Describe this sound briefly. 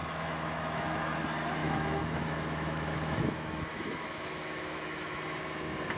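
Kubota DC70 rice combine harvester's diesel engine and machinery running steadily as it travels on its tracks over rice stubble.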